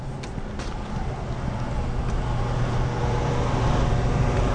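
Steady hum of road traffic with a motor-like drone, growing somewhat louder, with a few faint clicks over it.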